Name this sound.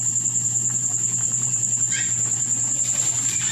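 boiling water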